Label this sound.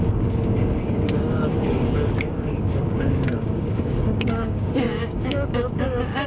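aircraft cabin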